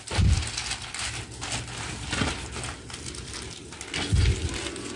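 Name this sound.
plastic bags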